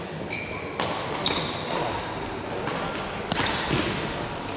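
Racket-sport rally in a sports hall: several sharp racket hits at irregular intervals, with short high shoe squeaks on the court floor.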